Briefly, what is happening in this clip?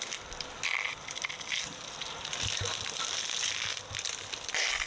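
Wet squelching and plastic crinkling as a plastic bag of creamy vegan jalapeño popper filling is squeezed by hand, pushing the filling out in ropes.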